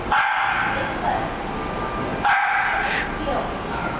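A dog barks twice, two short sharp barks about two seconds apart.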